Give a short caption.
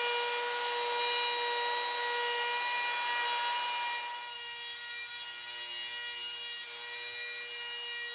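Palm router with a 3/16-inch ball-bearing roundover bit running at full speed with a steady high whine, rounding over the top edge of a black walnut board.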